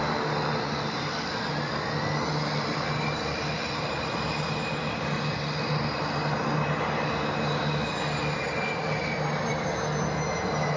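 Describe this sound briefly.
Aircraft engines running on an airfield.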